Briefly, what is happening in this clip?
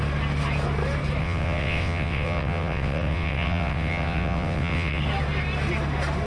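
Indistinct voices over the steady low rumble of a running engine.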